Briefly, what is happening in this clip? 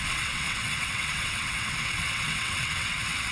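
A car being driven at speed along a country road: steady rushing wind and road noise with a low rumble underneath, unchanging throughout.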